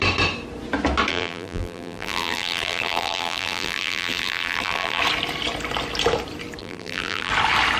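Two knocks, then hot chicken broth poured from a pot through a plastic colander into a glass bowl, splashing steadily for about four seconds. After another knock comes a shorter, softer splash as the broth drains through the lifted colander.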